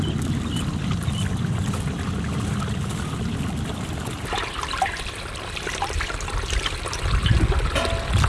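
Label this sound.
water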